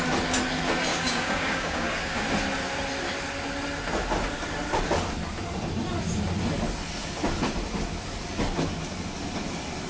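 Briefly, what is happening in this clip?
Keifuku Electric Railroad Mobo 621-type tram car running on its track, wheels rolling and clattering under the cab, heard from inside the rear cab.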